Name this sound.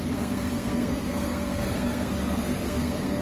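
stationary engine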